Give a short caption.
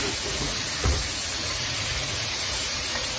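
Seasoned fish slices frying in hot oil in a pot, a steady sizzle.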